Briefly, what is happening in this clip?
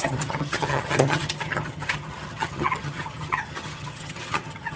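Dishes being hand-washed in a kitchen sink: scattered clinks and knocks of plastic bowls and dishware, with a few short squeaky tones.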